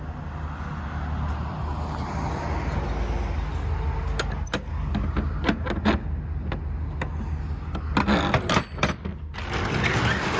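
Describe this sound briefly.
The truck's gas V8 idling steadily.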